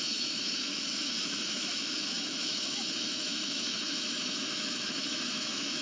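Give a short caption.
A police helicopter's turbine engine and main rotor running steadily on the ground, with a high turbine whine over the rotor noise.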